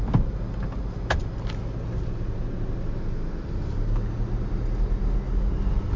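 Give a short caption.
Interior sound of a 2023 Chevrolet Colorado ZR2 pickup driving at low speed: its 2.7-litre turbocharged four-cylinder engine humming under road and tyre noise, with a scattering of sharp clicks and knocks.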